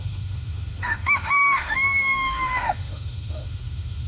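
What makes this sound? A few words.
rooster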